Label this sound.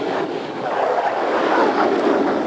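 jet aircraft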